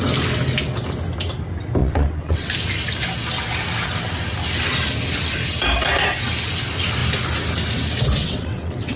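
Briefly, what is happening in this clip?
Kitchen tap running into a stainless steel sink as sprouting mung beans are rinsed in a plastic colander.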